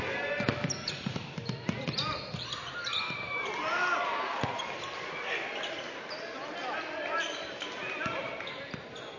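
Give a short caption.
Live basketball game sound in a large gym: a basketball bouncing on the hardwood court amid echoing voices of players and spectators.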